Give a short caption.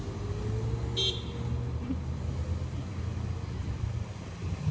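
Street traffic at a city intersection: cars and a minivan passing with a steady low rumble.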